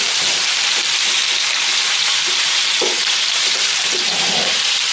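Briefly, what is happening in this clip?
Bacem-braised tofu and tempeh pieces frying in hot oil in a non-stick pan.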